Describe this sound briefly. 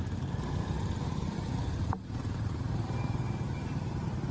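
Low steady engine and traffic rumble of slow-moving motorcycles and tricycles on a wet street.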